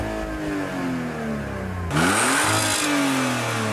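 Car engine revved twice with the car in Park: each time the pitch climbs quickly, then falls back slowly as the revs drop. The second rev, about two seconds in, is the louder.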